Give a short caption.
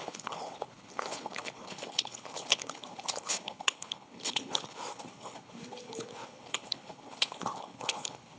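Two Boston terriers licking each other's muzzles close to the microphone: a steady, irregular run of small wet licks and lip smacks.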